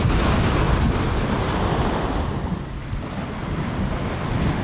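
Small waves breaking and washing up a sandy beach, with wind buffeting the microphone. The surf eases off about two and a half seconds in, then builds again near the end.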